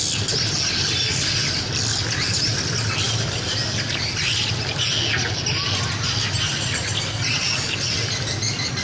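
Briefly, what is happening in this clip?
Continuous chatter of many birds chirping and squawking, over a low steady hum.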